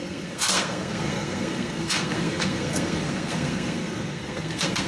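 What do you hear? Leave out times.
Thin stainless steel sheet and its clamps being handled on a laser cutter's steel slat bed: scattered sharp metallic clanks and knocks.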